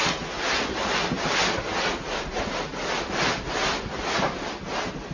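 Long-haired cat rolling and squirming on a shaggy rug, its fur and claws rubbing and scratching the pile in a run of rasping swishes, about three a second, that stop shortly before the end.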